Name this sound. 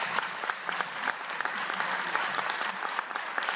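applause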